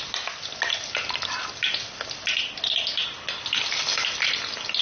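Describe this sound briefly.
Mung-bean and grated-carrot batter fritters deep-frying in hot oil in a steel wok: a steady sizzle full of sharp crackling pops, with a metal spoon moving in the oil among them.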